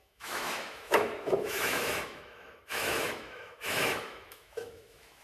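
A man blowing hard by mouth into the chop saw's base to clear out grinder dust and chips: about five short puffs of rushing air, each about half a second long.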